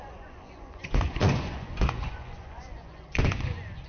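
Aerial fireworks bursting: a string of sharp bangs, two close together about a second in, another at two seconds and a double bang near the end, each dying away slowly.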